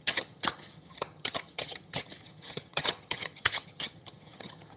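A deck of oracle cards being shuffled by hand: a run of quick, irregular card flicks and taps that stops about four seconds in.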